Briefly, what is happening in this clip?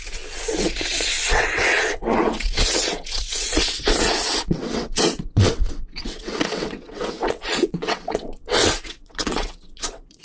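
Close-miked biting and chewing of a fried chicken drumstick with a crispy seasoned coating, dipped in a creamy sauce. It starts faint.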